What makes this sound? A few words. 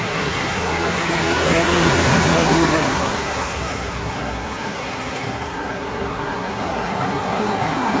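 motorcycle exhaust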